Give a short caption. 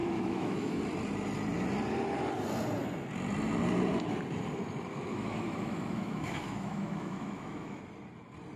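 JCB 3DX backhoe loader's diesel engine running as the machine works soil with its front bucket, its note rising and falling several times as it is revved.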